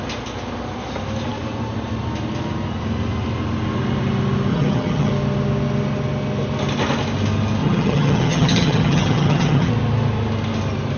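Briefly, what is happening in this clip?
City bus engine and drivetrain heard from inside the passenger cabin while the bus drives along.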